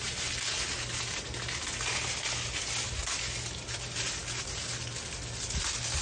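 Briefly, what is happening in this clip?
Telescoping aluminium flagpole sections being handled and extended: scattered light clicks and taps of metal tube.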